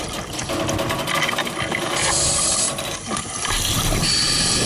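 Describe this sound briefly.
Diver moving through a narrow steel submarine hatch underwater.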